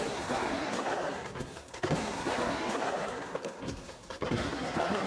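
Wooden demonstration deck collapsing onto a hall floor: a loud crash of timber right at the start, then more heavy thuds of falling lumber about one and a half and four seconds in, over a crowd cheering and applauding.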